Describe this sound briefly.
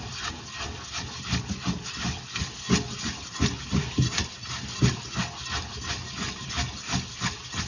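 Rice being washed by hand in water in a rice cooker's metal inner pot.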